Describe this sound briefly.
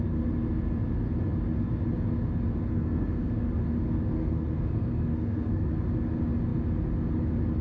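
Airbus A320 cabin noise in the climb after takeoff, heard inside the cabin beside the wing: a steady drone of jet engines and airflow, with a deep rumble under a few held tones.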